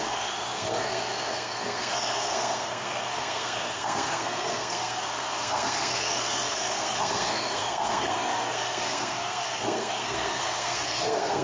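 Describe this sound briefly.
Electric RC stadium trucks racing on a dirt track: motors whining up and down as the trucks accelerate and brake, with tyres scrabbling on the dirt and short knocks from landings and bumps.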